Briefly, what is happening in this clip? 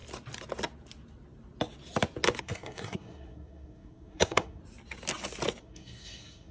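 Unboxing handling sounds: plastic bags and a cardboard box rustling and crinkling, with scattered clicks and taps. They come in bursts with quieter gaps between.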